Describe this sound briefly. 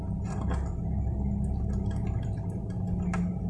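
Young kittens shuffling about in a wooden box: scattered soft clicks and scratches of paws and claws on wood, over a low steady hum.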